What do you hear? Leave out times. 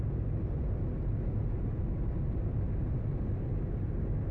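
Steady low rumble aboard the car ferry Ritsurin 2 while it is underway, the ship's engine drone mixed with wind on the open deck, with a faint steady hum running through it.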